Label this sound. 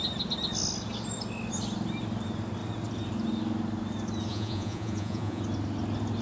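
bird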